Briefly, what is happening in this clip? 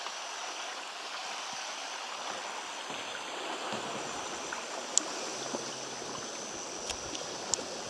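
Steady ambience of a slow jungle river.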